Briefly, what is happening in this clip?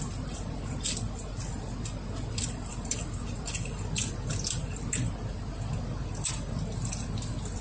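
Scattered small sharp clicks and ticks at an uneven pace.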